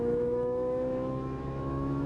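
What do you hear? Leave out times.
Ferrari 458 Italia's 4.5-litre V8 under hard acceleration, its pitch climbing with the revs.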